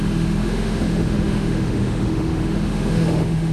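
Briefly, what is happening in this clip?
Side-by-side UTV engine running as the machine is driven along a rough dirt trail.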